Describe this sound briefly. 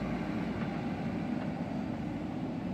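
JCB 3DX backhoe loader's diesel engine running under load as the front bucket digs into the earth bank. It revs up several times as the bucket works and eases off in between.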